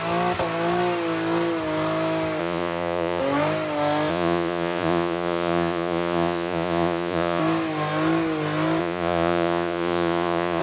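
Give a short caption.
A car's engine held at high revs during a burnout, its rear tyre spinning and squealing on the tarmac.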